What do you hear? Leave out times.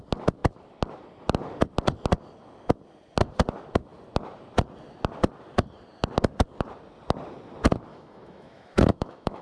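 Consumer firework cakes fired together.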